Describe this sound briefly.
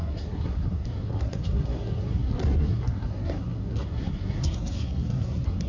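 Footsteps and handling noise from a hand-held phone while walking, over a steady low rumble.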